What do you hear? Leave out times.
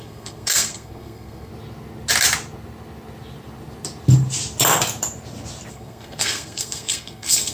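Irregular small mechanical clicks and taps from hand work on a Nikon DSLR's shutter assembly, a few of them louder with a dull knock.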